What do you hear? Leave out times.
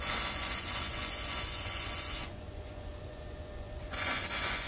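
Wire-feed welder arc sizzling in short runs as a flat-bar lip is welded onto a steel plate firebox door.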